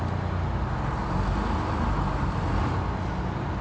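A 1959 GM 4104 bus's Detroit Diesel 6-71 two-stroke diesel engine running steadily, heard from outside the bus.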